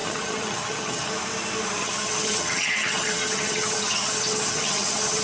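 A thin stream of coconut oil pouring from a plastic bottle into an iron kadhai, trickling into the oil already in the pan, with a steady hum underneath. The pouring gets a little louder about two seconds in.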